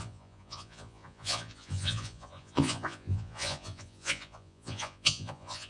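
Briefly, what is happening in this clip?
Hands squishing and kneading clear slime, giving irregular wet clicks and pops.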